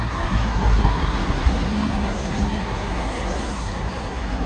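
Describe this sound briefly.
Road traffic on a city street, with a motor vehicle's engine running close by over steady road rumble.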